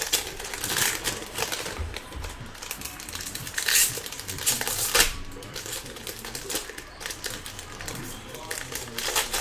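Baseball card pack wrappers crinkling and being torn open by hand, in irregular bursts. The loudest rips come about three and a half and four and a half seconds in.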